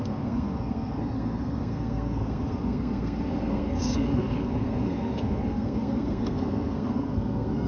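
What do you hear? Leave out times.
Steady mechanical drone of running rooftop HVAC equipment.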